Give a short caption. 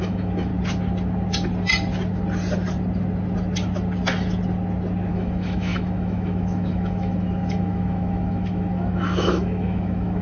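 Eating sounds.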